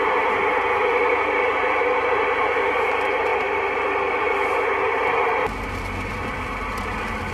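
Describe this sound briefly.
President Lincoln II+ CB transceiver on AM, its speaker giving out a steady rush of static and interference from the 27 MHz band.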